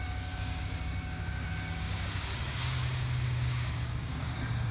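Dump truck engine running steadily as the hydraulic hoist tips the bed, its note rising a little about three seconds in. Crushed stone starts pouring out of the tailgate onto asphalt, a rushing hiss joining about two and a half seconds in.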